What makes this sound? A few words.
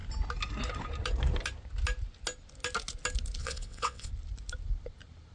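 clicking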